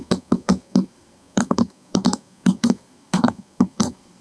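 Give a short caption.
Long fingernails tapping on a hard, glossy printed cover.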